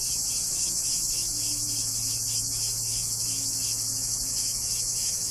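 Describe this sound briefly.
Steady high-pitched chorus of cicadas in summer heat, unbroken throughout, over a low steady hum with a faint tone that shifts in pitch now and then.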